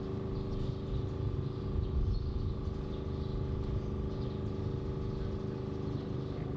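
An engine running at a steady speed, a constant droning hum that holds one pitch throughout.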